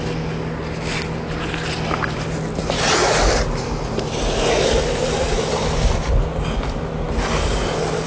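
Notched trowel scraping as it spreads wet self-leveling urethane concrete across a board, in faint repeated strokes that begin about three seconds in.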